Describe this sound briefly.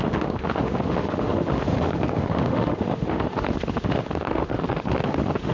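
Wind buffeting the microphone: a steady low rumble with constant rapid fluttering.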